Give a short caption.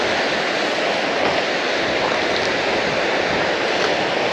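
Rushing water of a mountain stream, a steady even hiss with a few short clicks scattered through it.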